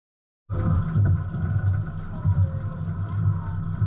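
Silence, then about three-quarters of a second in, the steady low rumble of a fishing boat's engine starts, with a faint higher steady hum above it.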